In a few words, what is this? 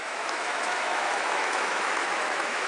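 applause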